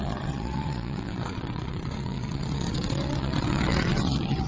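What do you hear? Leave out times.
Go-karts running laps around a track, their motors rising and falling in pitch as they pass.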